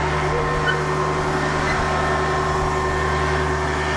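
Small ride train running steadily, its engine giving an even, unchanging drone.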